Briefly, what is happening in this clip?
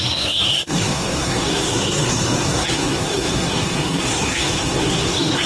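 Outdoor bird ambience.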